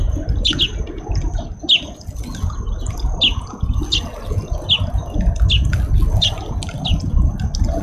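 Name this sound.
sparrow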